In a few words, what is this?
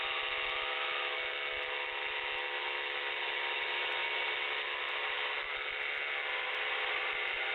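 aircraft engine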